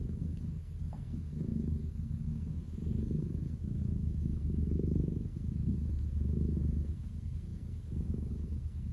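Gray tabby cat purring steadily, the purr swelling and easing about every second and a half as it breathes in and out.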